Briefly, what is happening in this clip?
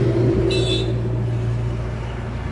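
John Deere tractor's diesel engine running steadily.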